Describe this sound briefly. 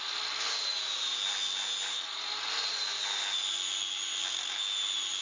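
Angle grinder with a sanding disc sanding a wooden knife handle.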